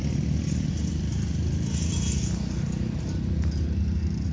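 Steady low engine rumble of an approaching Hitachi diesel-electric locomotive.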